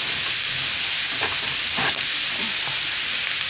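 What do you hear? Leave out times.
Chopped mushrooms sizzling in a frying pan.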